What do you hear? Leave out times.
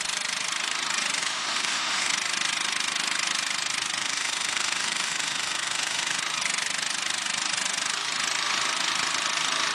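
Homemade 18 hp four-wheel-drive tractor's engine running steadily under load while it drives and works its hydraulic front-end loader.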